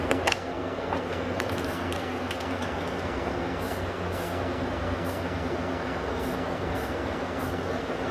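3-speed box fan running steadily on its highest setting as a spray booth's exhaust. A couple of sharp clicks come near the start as the cap comes off a spray paint can. From about three and a half seconds in there are several short hisses of spray paint.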